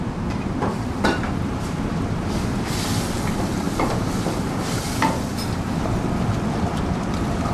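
Spiced tomato curry base sizzling in a pot as it is stirred, with a few knocks of the stirring utensil against the pot.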